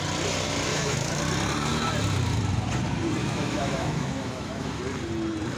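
Small motorcycle engine running steadily, with faint voices in the background.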